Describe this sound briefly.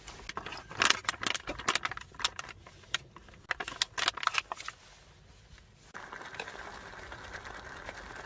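Plastic pouch of a self-heating meal pack crinkling and crackling as it is handled, in quick irregular bursts.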